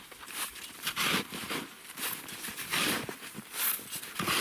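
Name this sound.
snow shovel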